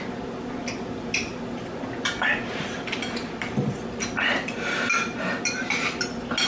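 Metal forks clinking and scraping against bowls as two people eat noodles: irregular sharp clicks, a few ringing briefly, the loudest about five seconds in.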